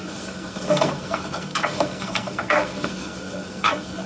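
Light clicks and taps, about six at uneven intervals, as a rubber hose is pulled and pressed into place by hand against the plastic air cleaner housing of a small engine.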